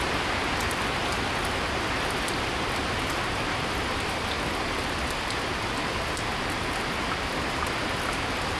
種瓜路45-1, 埔里鎮桃米里 - Rain and bird sound
early morning, Rain sound
Zoom H2n MS+XY